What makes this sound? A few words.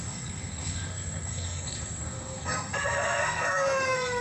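rooster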